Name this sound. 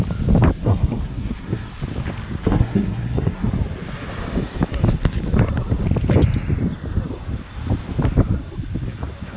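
wind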